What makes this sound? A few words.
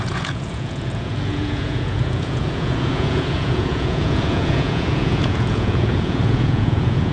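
road traffic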